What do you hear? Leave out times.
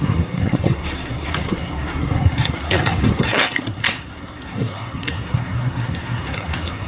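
Wind rumbling on a handheld phone's microphone, with footsteps and handling noise as someone walks over dirt and dry leaves.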